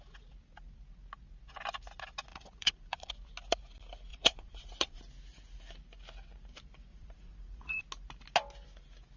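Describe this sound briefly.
Small plastic and metal clicks and rattles as two AAA batteries are pressed into a handheld multimeter's battery compartment and the compartment is handled. The clicks are scattered and irregular.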